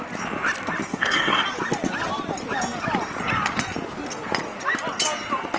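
Mock melee combat: repeated knocks and clatter of weapons striking shields, with a brief ringing metal clash about one and a half seconds in, and men shouting.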